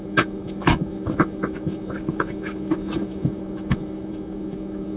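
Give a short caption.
Small knife trimming goose breast on a wooden cutting board: a scatter of light taps, clicks and scrapes as the blade meets the board.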